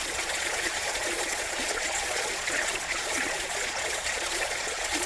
Chastre, Belgique - Houssière river
The small Houssière river, in a bucolic landscape. During all recording, a cat is looking to this strange scene, and is rolling on the ground :)
Chastre, Belgium, 14 August 2016